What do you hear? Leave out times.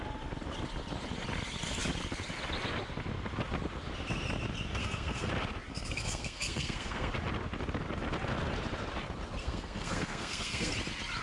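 Electric go-kart driven hard at speed: tyres squeal through the corners over a steady rumble of the wheels on a bumpy concrete floor, with high whining tones that rise and fall.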